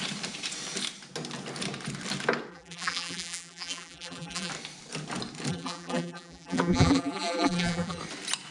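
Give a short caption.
Engine-bay wiring harness being handled and pulled into place, with irregular clicks and rustling from its plastic loom and connectors.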